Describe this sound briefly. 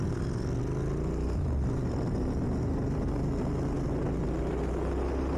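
Royal Enfield Continental GT 650's parallel-twin engine with a Red Rooster aftermarket exhaust, heard from the rider's seat while riding. It pulls away, rising in pitch.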